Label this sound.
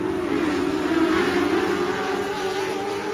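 race cars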